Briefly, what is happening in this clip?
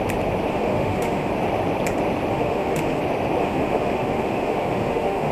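River water flowing steadily over shallow rocks, a constant rushing noise.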